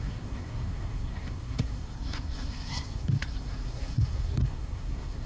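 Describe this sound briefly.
Irregular knocks and clacks as a ratchet tie-down strap is fitted around a wooden beehive.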